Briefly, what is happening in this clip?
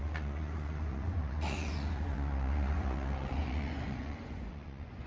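City buses pulling through a junction one after another, their engines running with a heavy low rumble as they pass, over general street traffic. A few short sharp clicks or knocks are heard along the way.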